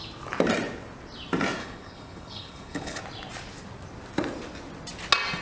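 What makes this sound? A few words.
hammering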